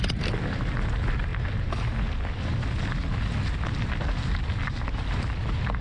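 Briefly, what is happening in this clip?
Wind buffeting the microphone of an on-board camera on a moving bicycle, a loud steady rumble.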